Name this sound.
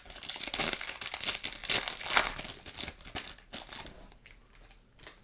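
card pack wrapper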